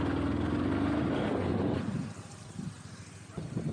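Motorcycle engine running under throttle while riding, then dropping away sharply about halfway through as the throttle is closed, leaving a much quieter engine and a few faint knocks.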